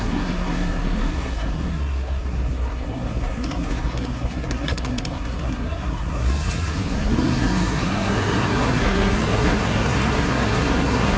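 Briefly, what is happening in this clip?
Tucker Sno-Cat's engine running just after starting.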